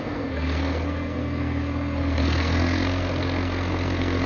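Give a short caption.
Swaraj 855 tractor's three-cylinder diesel engine running steadily while the tractor balances on its rear wheels in a wheelie stunt.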